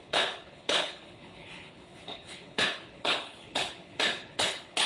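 Hammer blows on metal, struck by hand: eight sharp strikes. Two come in the first second, then a pause of nearly two seconds, then six about half a second apart.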